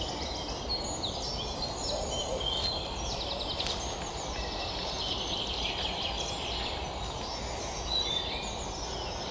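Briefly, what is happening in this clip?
Several songbirds chirping and singing over one another in a spring morning chorus, with many short high calls throughout, over a steady low background rumble.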